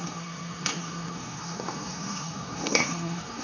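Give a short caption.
Wooden spatula tapping and scraping on an iron tawa as a paratha is turned and pressed on it.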